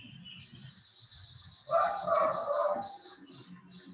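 A rooster crowing once, about two seconds in, for about a second. Behind it, a high, rapidly pulsing trill starts about half a second in and stops near the end.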